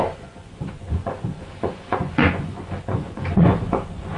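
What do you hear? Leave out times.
Irregular knocks and clicks from hands working at concealed cabinet hinges on a particleboard cabinet, with three louder knocks spread through it.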